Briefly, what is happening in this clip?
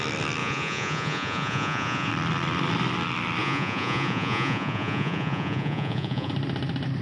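Small racing motorcycle engines running and revving at a drag strip start line, a steady engine drone with rising and falling revs.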